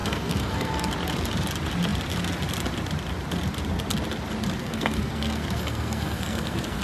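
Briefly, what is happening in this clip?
Steady low rumble of a running vehicle, with scattered light clicks over it.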